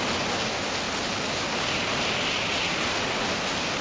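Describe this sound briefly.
N700 series Shinkansen passing through at high speed on wet track: a rushing noise of wheels, rails and air, with a low rumble and the hiss of spray.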